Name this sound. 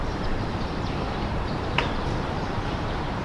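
knocks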